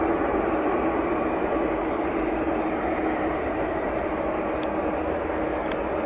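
Jet engines of a Boeing 787 Dreamliner running with a steady rush and an even low hum, easing off slightly; a few faint clicks in the last few seconds.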